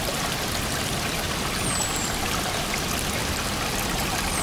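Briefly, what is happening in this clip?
Mountain creek running over rocks: a steady rush of water.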